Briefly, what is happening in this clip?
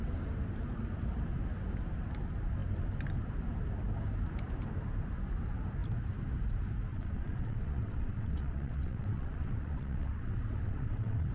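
Outdoor city ambience: a steady low rumble with faint, scattered short clicks and ticks.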